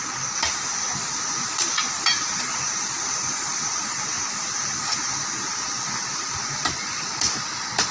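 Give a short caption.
Irregular sharp knocks and taps of a heavy chopping knife striking and splitting a bamboo stick, some blows landing on stone beneath, over a steady background hiss.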